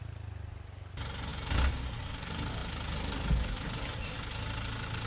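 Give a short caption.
Diesel engine of a DongFeng truck loaded with acacia logs, running steadily as the truck drives along a rough dirt track.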